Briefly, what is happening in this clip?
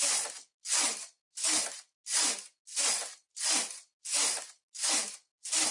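Brother KH-811 knitting machine carriage pushed back and forth across the needle bed, knitting row after row.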